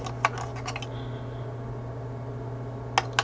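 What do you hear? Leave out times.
Light clicks and taps of hands handling the plastic and carbon-fibre parts of a Magpie Daedalus electric spinning wheel.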